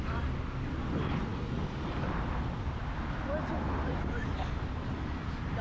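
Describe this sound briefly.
Cars passing on a busy city street: a steady traffic noise of engines and tyres.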